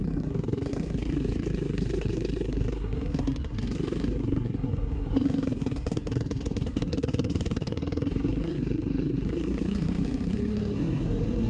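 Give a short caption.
2005 Suzuki RM-Z 450's single-cylinder four-stroke engine under way, revving up and dropping back repeatedly as the rider accelerates and shifts through the gears.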